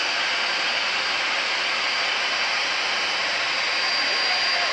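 Electric air pump running steadily, blowing air through its hose to inflate a vinyl inflatable pool: a constant whirring hiss with a faint high whine.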